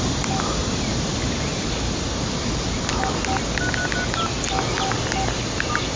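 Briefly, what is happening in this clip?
Outdoor storm ambience.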